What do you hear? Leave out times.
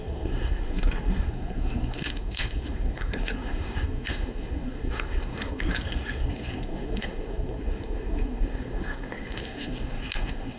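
Thin dry twigs snapping by hand in sharp, irregular cracks and clicks, some in quick clusters.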